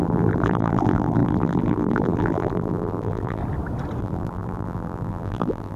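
Water gurgling and splashing at the side of a fishing kayak as a hooked rockfish is brought to the surface and lifted aboard, with a short falling squeak near the end.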